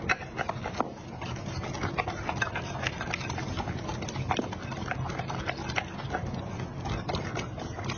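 Chocolate Labrador retriever eating a raw meal of meat, fruit and vegetables from a glass bowl: wet chewing and lapping, with many irregular sharp clicks.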